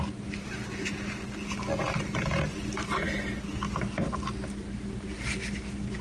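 Paper towel rubbing around the inside wall of a coffee mug, wiping off coffee grime: faint, scattered scratchy rubs, with a small knock just past three and a half seconds in.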